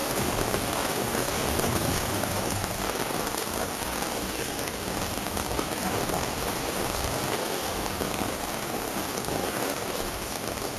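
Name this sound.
rain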